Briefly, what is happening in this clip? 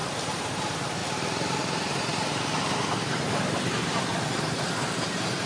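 Steady low rumble with a hiss over it.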